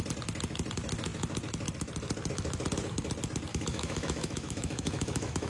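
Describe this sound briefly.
Fireworks going off in rapid volleys of bangs and crackling.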